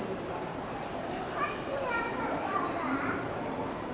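Crowd chatter: many people talking at once, with a higher-pitched voice standing out from the babble between about one and a half and three seconds in.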